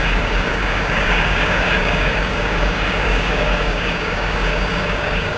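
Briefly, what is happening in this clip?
Honda trail bike's engine running steadily while riding at an even speed, with wind rumbling on the microphone.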